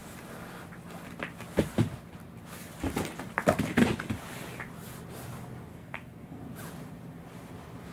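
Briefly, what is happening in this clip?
A cat's paws and claws scrabbling and patting on a wooden floor as it spins after its own tail.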